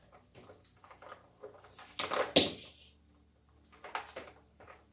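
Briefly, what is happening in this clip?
Handling noise from untangling an air compressor's power cord: scattered clicks and knocks of the cord and plug.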